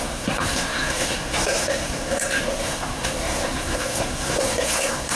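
Spatula scraping and tapping against a stainless steel mixer-grinder jar as thick ground-rice batter is scraped out into a steel bowl: scattered light clicks and scrapes at an uneven pace.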